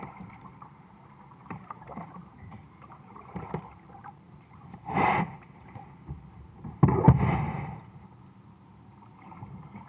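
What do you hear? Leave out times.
Plastic kayak under way on a river: water lapping at the hull, with irregular knocks and taps carried through the hull.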